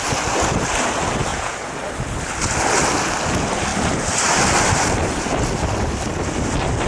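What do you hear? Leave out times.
Wind buffeting the microphone over choppy water, with waves slapping.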